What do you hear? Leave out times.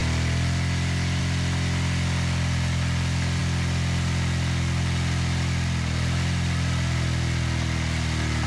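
Quad bike (ATV) engine held at high revs while its wheels spin in deep mud, the machine bogged down.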